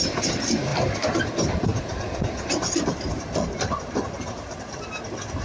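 Miniature steam railway carriages rolling away on the track, their wheels clicking irregularly over the rail joints with a low rumble underneath, the clicks growing fainter near the end as the train draws off.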